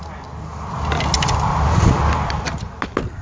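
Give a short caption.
Arrows being shot from bows.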